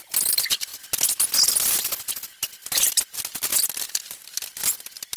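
Computer keyboard hammered rapidly, a dense clatter of key clicks, played back sped up.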